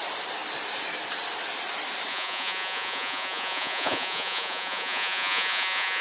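Steady outdoor hiss of rain and passing traffic on a wet road, broken once by a single sharp knock about four seconds in.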